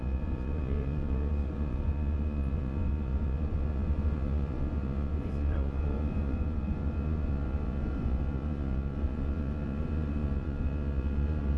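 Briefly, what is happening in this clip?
Steady cabin noise of a jet airliner in flight, heard from a seat beside the wing: a deep rumble from the turbofan engines and airflow, with several steady whining tones above it.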